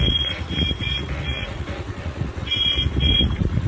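Jeep horn beeping in repeated high-pitched toots: one longer toot, three quick short ones, then after about a second two more. Under it runs a continuous low rumble.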